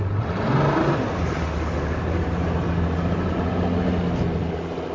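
An engine running with a low, steady drone; its pitch shifts about a second in, then holds steady and eases slightly near the end.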